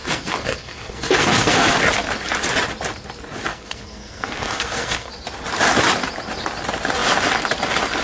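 Crumpled newspaper rustling and crinkling under kittens scrambling over it, in uneven spells, loudest about one and a half seconds in and again around six seconds.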